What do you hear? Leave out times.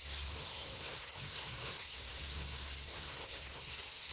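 Steady faint low hum and hiss, with a few faint light metal ticks as a nut is spun by hand along the threads of an old inner tie rod.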